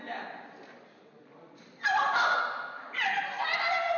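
Speech only: an actor's voice trails off into a short pause, then a loud, raised voice begins about halfway through.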